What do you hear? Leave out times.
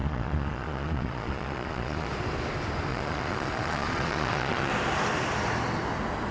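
Jet engines of a twin-engine widebody airliner on the runway, a loud steady rush.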